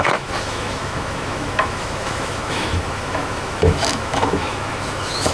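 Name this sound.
hose clamp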